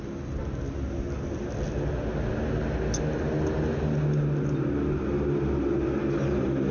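Motor scooter engine idling steadily, an even low hum that grows a little fuller over the last few seconds.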